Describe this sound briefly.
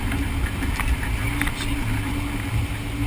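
Toyota Land Cruiser running at low speed, a steady low rumble with a faint hum over it and a few light ticks and rattles.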